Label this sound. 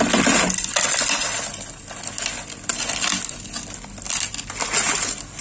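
crushed ice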